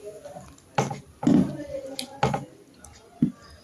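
Close-up eating sounds from a meal eaten by hand: about five sharp clicks and taps, the loudest around one and a half seconds in, as fingers holding a piece of naan scoop chickpea curry from a steel thali.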